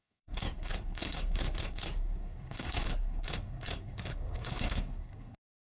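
Typewriter keys clacking in an irregular run of sharp strikes over a low hum. It starts about half a second in and stops suddenly near the end.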